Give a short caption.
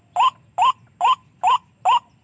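White-breasted waterhen's "wak-wak" call played from a radio as a trapping lure.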